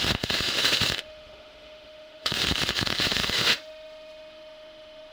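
MIG welder arc crackling and sputtering in two bursts of about a second and a half each, tack-welding a nut onto the top of a bolt.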